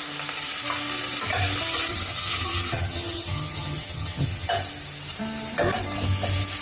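Cumin seeds and chopped green chili sizzling in hot ghee in a stainless steel pan, a steady hiss. A metal spatula scrapes and taps against the pan a few times, sharpest about four and a half and five and a half seconds in.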